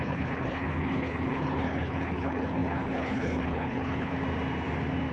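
Tracked excavator's diesel engine running steadily while it works its bucket, a continuous loud drone with a constant low hum.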